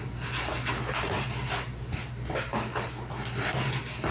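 Silicone whisk stirring thick cake batter in a plastic bowl: soft, irregular rubbing and scraping strokes against the bowl.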